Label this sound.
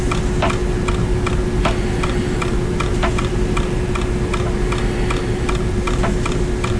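room tone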